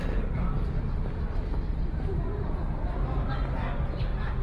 Sitting in the park near the entrance plaza, Binaural recording, Zoom H6+ Soundman OKM II
Huangpu, Shanghai, China, November 2013